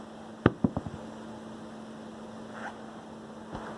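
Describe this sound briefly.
Knocks and light taps from a pet at play.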